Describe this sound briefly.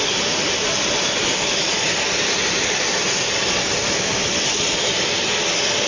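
Engines of a large military transport aircraft running steadily: a constant noise with a steady hum underneath.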